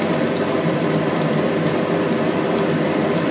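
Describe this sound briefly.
Hot oil sizzling steadily around breaded potato balls deep-frying in a pot, with scattered small crackles.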